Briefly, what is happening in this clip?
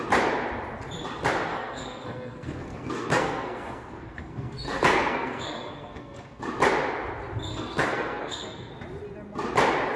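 A squash rally.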